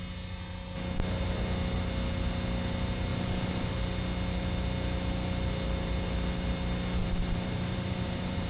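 Loud, steady electrical hum and buzz with many overtones that cuts in abruptly about a second in, after a near-silent start, and holds unchanged. It is the noise of a VHS tape's audio track once the recorded programme has run out.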